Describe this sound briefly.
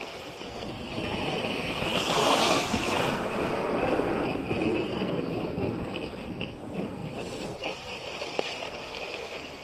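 Skis sliding and scraping over packed snow, with wind rushing across the microphone during the descent.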